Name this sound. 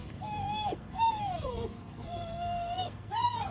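puppy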